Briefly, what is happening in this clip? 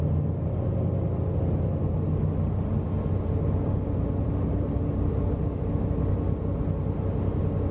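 Cummins L9 inline-six diesel engine with Allison B400R six-speed automatic of a New Flyer XD40 bus running under way, heard inside the rear of the cabin, its pitch stepping up and down several times.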